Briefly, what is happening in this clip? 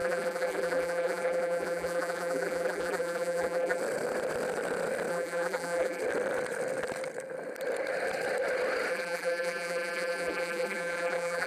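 Steady, loud drone of riding noise from a moving mountain bike, wind and tyre noise on the camera's microphone.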